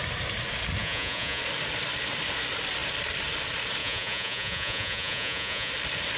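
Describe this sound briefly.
Steady, even outdoor hiss, with a few soft low thumps.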